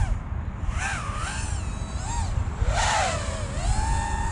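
5-inch FPV quadcopter on DAL Fold F5 5.1-inch folding propellers flying by, its motor and prop whine swelling up and down in pitch several times with the throttle, then holding a steady note near the end, over a low rumble. The props sound like normal props, with no flutter.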